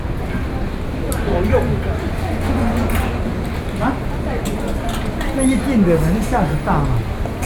晴光商圈, Taipei - Night market
walking in the Night market, Traffic Sound, Binaural recordings, Zoom H4n+ Soundman OKM II
Taipei City, Taiwan, 6 February